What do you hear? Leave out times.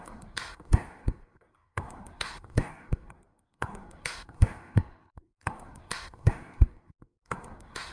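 Table tennis ball clicks off paddle and table in quick rally-like clusters.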